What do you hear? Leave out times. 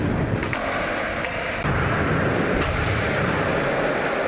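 Skateboard wheels rolling on a concrete floor in an indoor skatepark hall, with scattered clacks of the board popping and landing and the board sliding on a ledge box.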